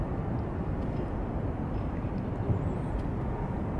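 Steady outdoor city background noise: a low, even rumble of distant urban traffic, with a faint high-pitched warble for a moment about three seconds in.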